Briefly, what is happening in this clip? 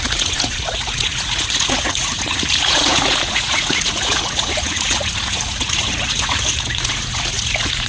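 Water splashing and trickling steadily as a flock of domestic ducks bathes in a shallow, flowing muddy stream.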